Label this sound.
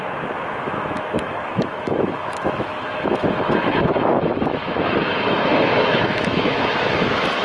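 jet airliner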